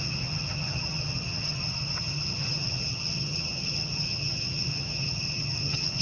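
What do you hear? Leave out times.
A steady insect chorus: a high, unbroken whine held at several pitches, over a constant low rumble.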